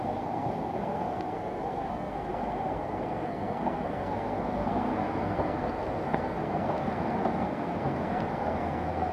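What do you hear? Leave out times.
Gauge 1 live steam locomotive giving off a steady hiss of steam, with a few faint light clicks.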